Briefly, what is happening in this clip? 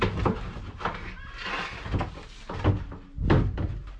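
Plywood sheets knocking, clattering and scraping against each other and the plywood box frame as they are lifted and laid in place.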